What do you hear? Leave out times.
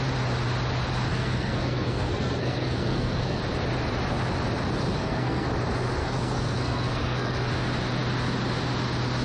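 Light aerobatic airplane's piston engine and propeller droning steadily in flight, under heavy airflow rush over the microphone.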